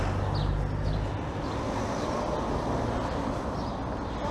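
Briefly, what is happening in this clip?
Street ambience on foot.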